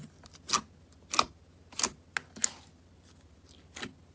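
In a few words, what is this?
slime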